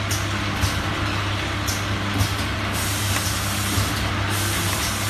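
Automatic small-bottle filling and capping machine running: a steady motor hum with a hiss of air that comes and goes and a few light clicks as the turntable indexes.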